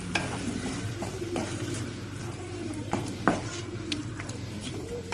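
Mushrooms and masala sizzling in a non-stick kadai as freshly added curd is stirred in with a spatula. The spatula gives a few short scrapes and taps against the pan.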